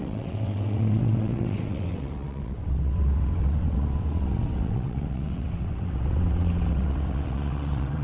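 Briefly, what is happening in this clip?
Railroad crossing signal bell ringing steadily over the low steady rumble of a passing train.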